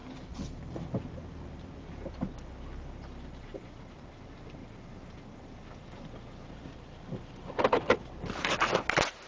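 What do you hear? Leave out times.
Knocks and rubbing of a handheld camera being moved about a car's interior over a low steady rumble.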